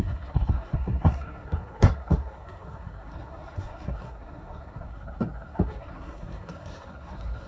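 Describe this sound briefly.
Soft thumps and rustling of a toddler moving and kicking her legs on a bed.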